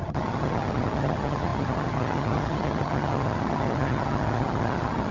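Steady low outdoor background rumble with no distinct events, and a brief louder bump right at the start.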